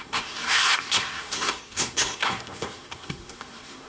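Cardboard CD sleeves and paper inserts rustling and sliding as they are handled, with several sharp taps and clicks, the loudest about two and a half seconds in.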